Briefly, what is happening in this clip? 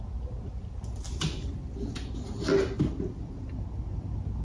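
Motor oil pouring from the spigot of a bag-in-box container into a plastic measuring jug.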